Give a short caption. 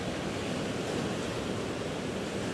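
Ocean surf ambience: a steady wash of waves with no distinct breaks, slowly growing louder.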